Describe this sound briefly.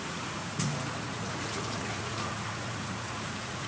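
Faucet water pouring in a thin stream into a stainless steel tank of live sweetfish, a steady splashing hiss.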